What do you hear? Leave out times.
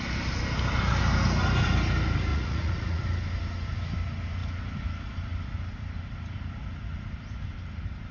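A motor vehicle passing by on the road.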